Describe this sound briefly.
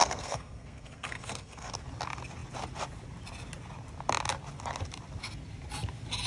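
Puppies chewing and nosing a thin plastic egg tray on concrete.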